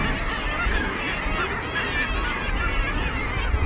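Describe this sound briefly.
A seabird colony: many birds calling at once in a dense, overlapping chorus, with a low rumble underneath.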